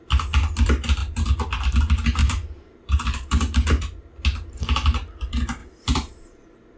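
Typing on a computer keyboard in quick bursts, each keystroke a click with a low thud, with a short pause about two and a half seconds in; the typing stops near the end.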